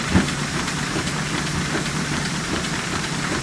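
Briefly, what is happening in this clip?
Web printing press with folder running.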